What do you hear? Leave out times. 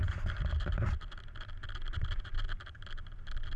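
Mountain bike riding down a gravel trail, recorded from a helmet camera: steady rumble of tyres on loose stones and wind on the microphone.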